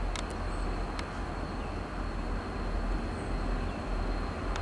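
Low, steady rumble of a distant G-class diesel locomotive hauling a goods train as it approaches, with a few faint clicks.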